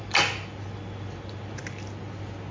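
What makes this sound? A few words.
clicks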